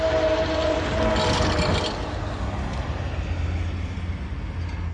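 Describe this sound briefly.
Amtrak passenger train's diesel locomotive sounding its multi-note air horn as it approaches, in a series of about six blasts, one of them short and the last the longest.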